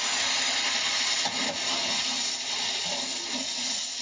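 Wet green masala paste sizzling in a large pot of hot oil, a steady hiss.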